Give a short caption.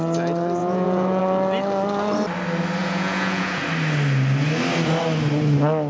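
Suzuki Swift rally cars' four-cylinder engines revving hard and dropping away again and again, with quick gear changes and lifts for corners as the cars pass on a rally stage. Tyre noise comes and goes with the passes.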